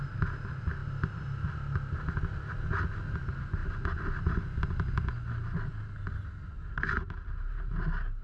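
Side-by-side UTV engine running at low speed over rough ground, with knocks and rattles from the cab and chassis over bumps. A brief louder burst about six and a half seconds in comes as it reaches the river's edge.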